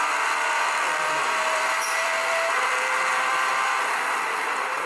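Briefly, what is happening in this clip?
Porsche RS Spyder LMP2 race car's V8 engine pulling hard under acceleration.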